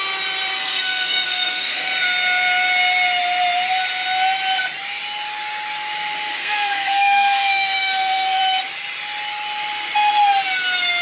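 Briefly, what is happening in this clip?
Compact router trimming the overhanging edge of plastic laminate glued to a tabletop: a steady, loud motor whine with a cutting hiss, its pitch wavering and dipping now and then as the bit meets the edge.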